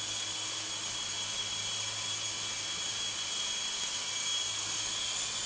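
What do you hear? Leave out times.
ESKY Big Lama coaxial electric RC helicopter running and flying, its motors and rotors giving a steady high-pitched whine.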